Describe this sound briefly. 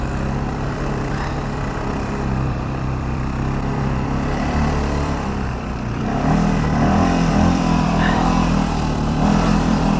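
ATV engine running under way, with a few sharp knocks and rattles in the first part.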